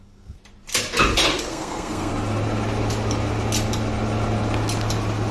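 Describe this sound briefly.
Old relay-controlled lift starting up in its motor room.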